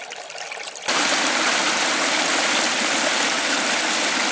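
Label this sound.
stream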